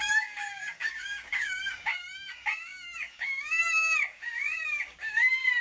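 A rapid series of shrill animal calls, each a short cry that rises and falls in pitch, overlapping one another.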